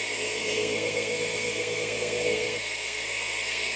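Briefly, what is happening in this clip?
Cordless polisher spinning a polishing pad inside a pad-washer bucket. A run of clicks comes first.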